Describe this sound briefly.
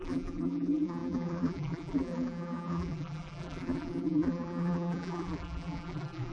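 Kawasaki KX250XC 250 cc two-stroke dirt bike engine running under constantly changing throttle, its pitch rising and falling over and over.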